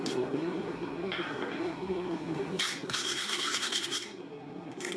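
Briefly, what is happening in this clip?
A steady low roar runs throughout, as a forge heats the steel.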